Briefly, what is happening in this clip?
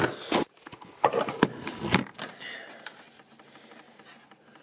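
Handling clatter.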